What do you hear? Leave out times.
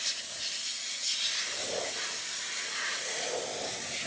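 The 7.3-litre Powerstroke V8 turbo diesel of a 1997 Ford F-350 idling, heard close up under the hood, with a strong hiss over the engine sound.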